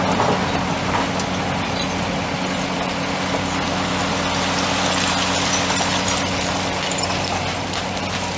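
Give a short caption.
Heavy diesel engines of a large hydraulic excavator and an articulated dump truck running steadily.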